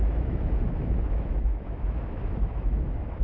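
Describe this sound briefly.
Wind buffeting the microphone of a 5000-watt electric bike riding across a grass field, with a deep, steady rumble from the tyres rolling over rough ground. No clear motor whine stands out from the rush.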